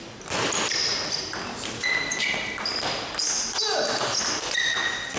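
A table tennis rally starting about half a second in: a quick run of sharp, ringing pings as the celluloid-type ball strikes rubber bats and the table top, echoing in a sports hall. A louder burst of voices comes near the end.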